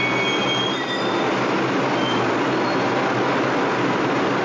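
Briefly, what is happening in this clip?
Bombardier R142 subway train pulling out and running into the tunnel: a steady, loud rumble.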